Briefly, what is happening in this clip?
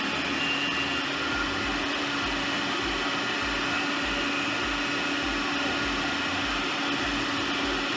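Prestige Endura 1000W food processor motor running steadily with a whine, its plastic kneading blade mixing flour and water into dough. A low, regular thudding runs beneath the motor sound.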